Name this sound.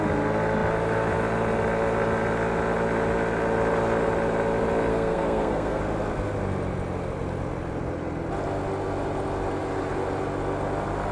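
scooter engine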